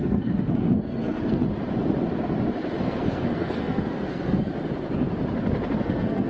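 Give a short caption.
CH-47 Chinook tandem-rotor helicopter hovering under a sling load.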